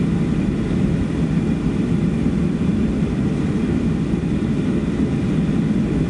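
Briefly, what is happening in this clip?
Cabin noise of a Boeing 737-400 taxiing, its CFM56-3C1 turbofan engines running at idle: a steady low rumble with a faint steady whine on top.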